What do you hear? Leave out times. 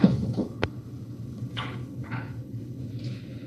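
Plastic storage drawers being handled: a series of short scrapes and knocks.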